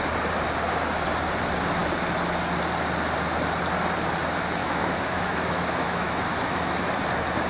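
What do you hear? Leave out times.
River water rushing over rapids: a steady, even rush.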